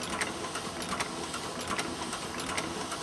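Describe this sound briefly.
Offset printing press running, a steady mechanical clatter with regular clicking from its cylinders and rollers.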